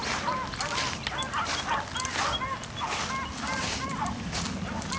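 Pack of beagles baying in the distance, short repeated cries from several dogs overlapping: the hounds are in full cry on a rabbit's track.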